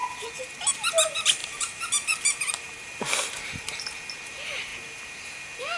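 Seven-week-old puppy giving short, high, rising yips and whimpers while it plays, the loudest just after the start. A single thump comes about two and a half seconds in.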